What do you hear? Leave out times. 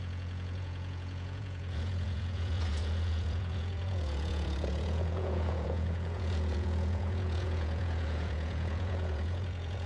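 Belle 761 skid-steer loader's engine running as the machine is driven and turned and its loader arms are raised.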